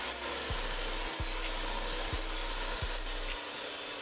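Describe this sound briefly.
Softened butter being mixed in a bowl for cake batter: a steady mixing and scraping noise as the chunks are beaten smooth.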